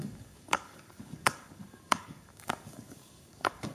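Plastic fidget toys being clicked and handled, giving about six sharp, separate clicks at an uneven pace of roughly one a second.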